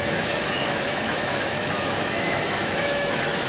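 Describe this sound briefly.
Steady, unbroken din of a factory belt conveyor and its machinery running, carrying filled sugar bags, with a few faint steady tones over the noise.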